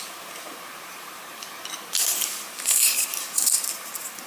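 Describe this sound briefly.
A coloured pencil being sharpened in a small handheld sharpener.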